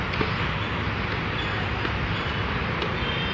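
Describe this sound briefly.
Badminton rackets striking a shuttlecock in a rally.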